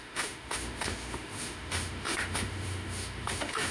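A deck of tarot cards being shuffled by hand, overhand, making a run of short irregular flicks and slaps, the loudest near the end.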